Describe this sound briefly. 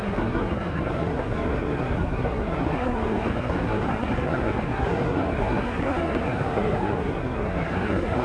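Steady rush of wind on a helmet-mounted microphone, which has a makeshift ShamWow cloth windscreen, while riding a Honda ST1300 motorcycle at road speed, with engine and road noise underneath.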